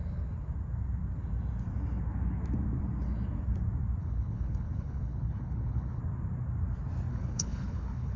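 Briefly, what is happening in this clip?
Small twig fire burning on a cotton-pad fire starter.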